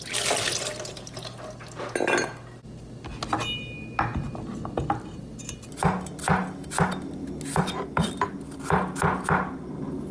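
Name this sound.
knife chopping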